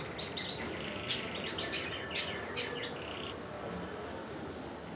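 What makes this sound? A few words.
bird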